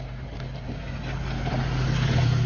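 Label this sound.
motorbike engine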